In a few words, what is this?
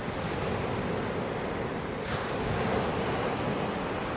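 sea waves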